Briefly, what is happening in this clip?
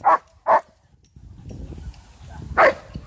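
A dog barking in play with other dogs.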